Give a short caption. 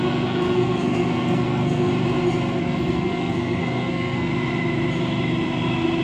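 Delhi Metro train running at speed, heard from inside the coach: a steady rumble of wheels on rail with a constant whine over it.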